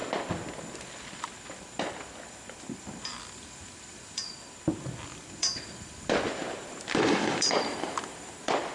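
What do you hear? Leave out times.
Fireworks going off.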